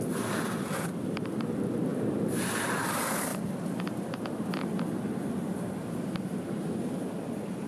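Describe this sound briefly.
Automatic car wash heard from inside the car: a loud, steady rumbling wash over the body.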